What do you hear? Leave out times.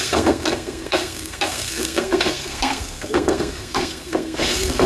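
Spinach stir-frying in oil in a metal wok: a metal spatula scrapes and clacks against the pan over a steady sizzle.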